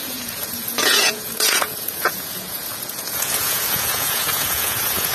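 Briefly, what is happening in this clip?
Mushrooms and bell peppers sizzling on a large iron griddle pan over a wood fire, with a metal skimmer scraping and clinking against the pan in short knocks.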